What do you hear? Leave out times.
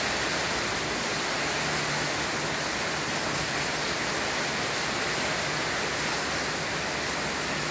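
Steady rain falling outside a window, an even, unbroken hiss with no separate drops or gusts standing out.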